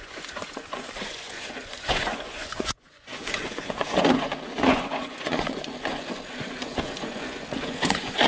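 Mountain bike, a 2021 Scott Spark 960 with a CYC Photon mid-drive conversion, rolling fast down a dry dirt singletrack: tyre roar with repeated knocks and rattles as it hits roots and bumps, and a faint steady hum underneath. The sound cuts out sharply for a moment about three seconds in.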